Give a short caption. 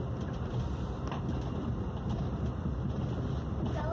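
Inside an AREX 1000 Series electric train running at speed: a steady low rumble of wheels on rail with a hum underneath, no clear breaks.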